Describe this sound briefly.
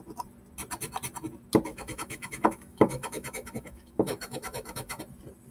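Scratch-off lottery ticket being scratched.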